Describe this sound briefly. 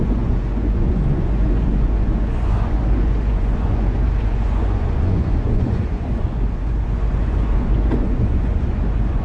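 Arriva London bus on the move: a steady low engine and road rumble with the hiss of travel, and a couple of short knocks or rattles.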